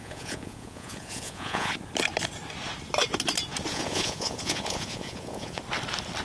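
Wood campfire crackling, with two quick clusters of sharp metal clinks about one and a half and three seconds in as a lidded metal pot with a bail handle is set down over the flames.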